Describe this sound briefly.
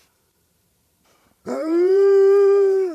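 Siberian husky howling.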